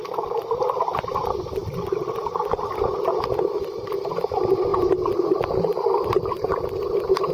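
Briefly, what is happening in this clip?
Muffled underwater sound from a submerged camera.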